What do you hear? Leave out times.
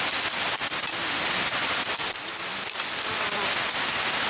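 Dry grass fibres and twigs rustling and crackling as they are wound and tied by hand, close to the microphone: scattered small clicks and ticks over a steady hiss.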